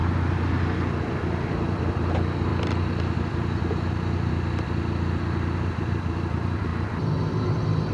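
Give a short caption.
Car engine and tyre noise heard from inside a moving car, steady.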